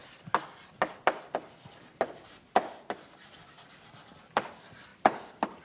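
Chalk writing on a blackboard: about a dozen short, sharp taps and brief strokes at an irregular pace as a phrase is written out by hand, with quiet gaps between.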